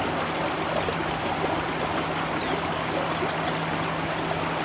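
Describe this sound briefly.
Small stream swollen by rain, its water rushing and burbling steadily over a low drop.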